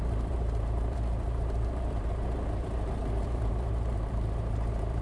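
Single-engine light aircraft's piston engine idling steadily, its propeller turning slowly, a constant low drone.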